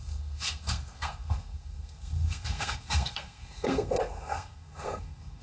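A series of light plastic clicks and knocks, the loudest about three and a half seconds in, as the hinged clear cover of a small plastic circuit-breaker enclosure is pulled open.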